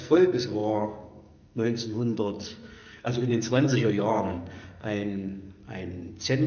probstzella - haus des volkes
Produktion: Deutschlandradio Kultur/Norddeutscher Rundfunk 2009